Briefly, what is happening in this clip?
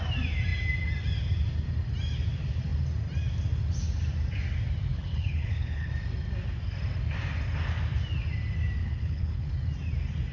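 Outdoor ambience: a steady low rumble.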